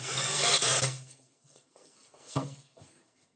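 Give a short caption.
Cordless drill driving a screw into plywood.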